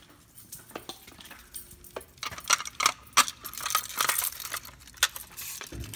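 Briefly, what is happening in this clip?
Footsteps with keys or tools jingling at each step.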